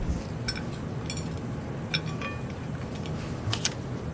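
Cutlery clinking and tapping on china plates as diners eat: a few light, separate clicks, a couple of them ringing briefly.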